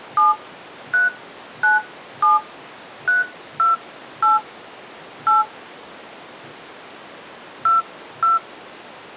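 Touch-tone (DTMF) keypad beeps from an HTC HD2's Android dialer as a phone number is keyed in: about ten short two-tone beeps at uneven spacing, with a pause of about two seconds before the last two.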